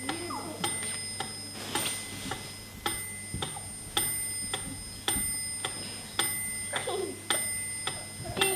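Steady clock-like ticking, about two ticks a second, alternating stronger and weaker, with a few short voice-like sounds over it.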